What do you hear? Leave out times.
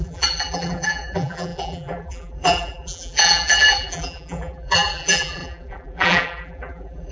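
Two metal forks mashing hard-boiled eggs in a glass bowl.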